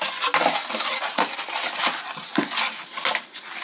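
Small cardboard box and its paper packaging being handled: irregular light taps, clicks and rustles as an item is packed back into the box.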